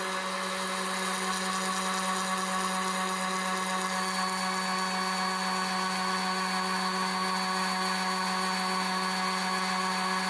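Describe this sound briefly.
Ridgid 18V cordless random orbital sander running steadily at its highest speed setting (6), with a steady motor hum. It stands on its battery with a block of wood held against the spinning pad, sanding the wood's end flat.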